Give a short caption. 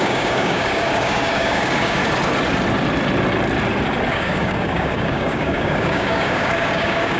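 Cummins diesel engine of a 1984 Kenworth W900 truck idling steadily.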